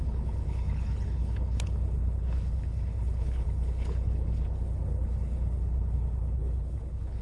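Fishing boat's engine running steadily at idle, a low rumble, with a few faint ticks over it.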